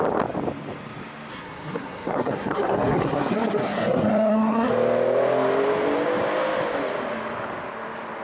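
Aston Martin's engine passing close by: two bursts of sharp exhaust crackles as it revs, then a steady engine note that falls slightly in pitch and fades as it drives away.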